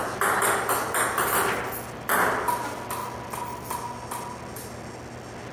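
Table-tennis rally: the ball clicks back and forth off the paddles and the Joola Tour 2500 table about three times a second, with a louder hit about two seconds in, after which the clicking stops until a few more hits near the end.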